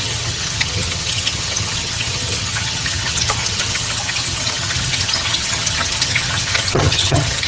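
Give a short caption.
Onions, garlic and peppers sizzling steadily in oil in a frying pan, stirred with a spoon.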